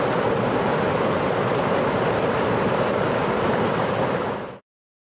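Steady rush of water from a small waterfall pouring into a pool on a mountain creek. It cuts off abruptly about four and a half seconds in.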